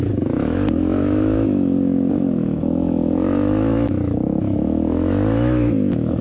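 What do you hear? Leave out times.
Dirt bike engine heard up close from the bike as it is ridden.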